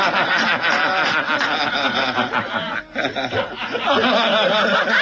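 People laughing hard, a short dip about three seconds in, then another round of laughter.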